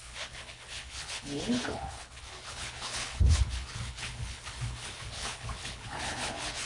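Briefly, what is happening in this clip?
Hands scrubbing shampoo into a wet small dog's coat in a bathtub: a continuous wet rubbing.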